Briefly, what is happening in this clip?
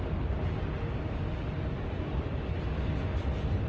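Autorack freight cars rolling past on steel rails: a steady, loud low rumble of wheels on track with a continuous rattle and clatter.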